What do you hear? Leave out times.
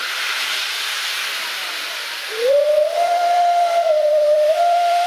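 Steam locomotive 354.1217 hissing steam.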